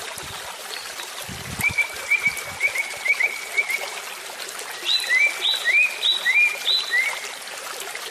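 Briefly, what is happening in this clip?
Steady rush of running water, with short high calls repeated in quick runs of four or five notes, several times over.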